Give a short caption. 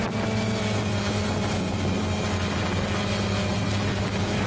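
Steady whirring hum of a camera drone's propellers.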